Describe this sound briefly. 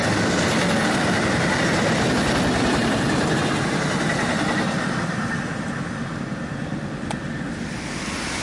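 Electric locomotive and a long train of double-deck car-transporter wagons passing close at speed: loud rolling wheel noise and rail clatter.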